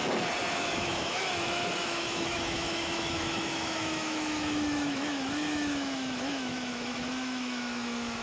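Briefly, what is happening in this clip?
Sport motorcycle engine at high revs, heard from onboard over rushing wind.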